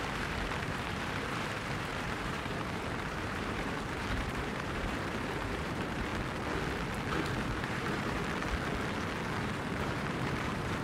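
Light rain pattering on an umbrella: a steady, even hiss with faint scattered drop ticks.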